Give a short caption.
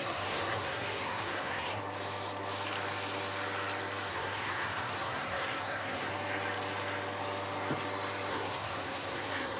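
Handheld shower head spraying water through a wet dog's coat and splashing onto the floor of a grooming bath, rinsing out conditioner: a steady rush of water with a steady low hum underneath.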